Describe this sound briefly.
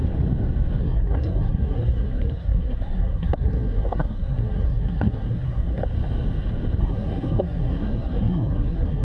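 Bicycle riding over wet slush and snow.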